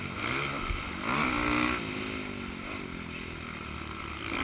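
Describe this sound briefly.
Motocross dirt bike engine, heard from the rider's helmet, revving hard and dropping again over and over as the rider accelerates, shifts and brakes around the track.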